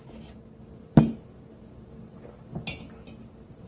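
An empty stemmed drinking glass set down on a table with one sharp knock about a second in, followed by softer handling noises.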